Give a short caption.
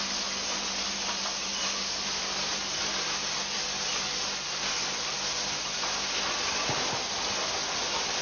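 Steady hiss and hum of automatic syringe assembly machinery running on a factory floor, an even noise with a faint steady hum underneath.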